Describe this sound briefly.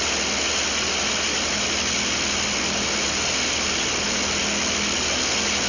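A Fairey Firefly's Rolls-Royce Griffon V12 piston engine idling steadily on the ground, its propeller turning, with a constant low, droning hum.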